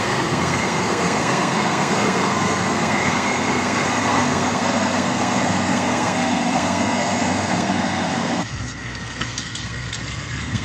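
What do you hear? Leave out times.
Farm tractor's diesel engine running steadily under load as it pulls a spring-tine stubble cultivator through wheat stubble. The sound grows louder as the tractor works close by.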